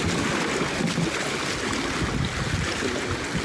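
Small sea waves washing against the rocks of a breakwater, with wind on the microphone; a single short knock about a second in.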